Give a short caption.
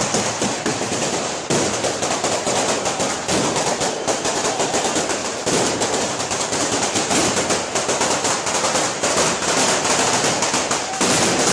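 A batteria, a long string of firecrackers laid along a street, going off in a dense, steady rattle of rapid bangs.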